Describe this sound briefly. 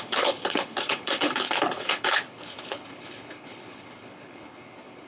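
A deck of tarot cards shuffled by hand.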